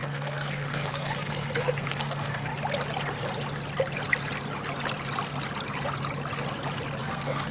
river drava, dvorjane - river flux, waves with foamy tops
Spodnji Duplek, Slovenia